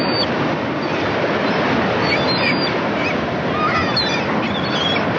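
Steady rush of ocean surf and wind, with short chirping bird calls over it.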